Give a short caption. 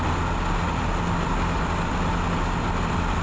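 Light high-wing propeller aircraft's engine and propeller running steadily at climb power just after takeoff, a constant low drone. Airflow rushes over the camera mounted under the wing.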